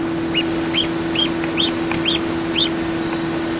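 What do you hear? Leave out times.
Newly hatched Aylesbury duckling peeping: short, high peeps that rise and fall, in three bursts of about six, four and four. A steady low hum runs underneath.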